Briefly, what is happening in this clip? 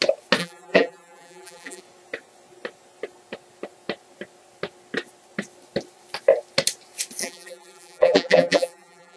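Irregular light clicks and taps of hands handling soap-making containers and utensils.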